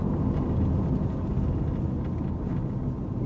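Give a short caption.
Car driving steadily along a road, a constant low rumble of engine and tyres.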